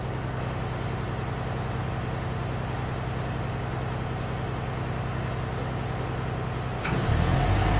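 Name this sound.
engine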